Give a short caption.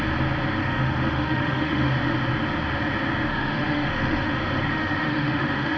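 Steady low road rumble and engine drone inside a Porsche Cayenne S cruising on a snow-covered highway.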